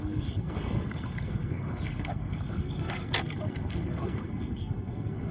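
Sea water sloshing around a small boat, with wind on the microphone as a steady low rumble. A single sharp knock about three seconds in.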